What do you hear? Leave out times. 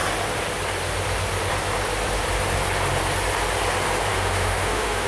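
Automatic deodorant-stick assembly machine running: the steady buzz and hum of its vibratory bowl feeders and drive, with a low, unevenly pulsing drone.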